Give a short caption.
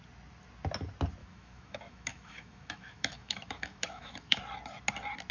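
Metal teaspoon clinking against a ceramic mug while stirring coffee: a quick, irregular run of light clinks with a faint ring from the mug. A little before the stirring, two dull knocks.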